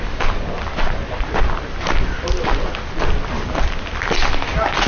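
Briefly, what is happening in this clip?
Footsteps of a person walking on a gravel and cobbled street, steady and regular.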